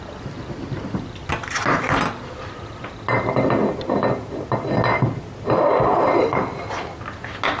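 Cast-iron and steel parts of a Hercus lathe's compound slide being handled and fitted: a scatter of metal clinks and knocks, with a rubbing, sliding stretch of about a second near the middle.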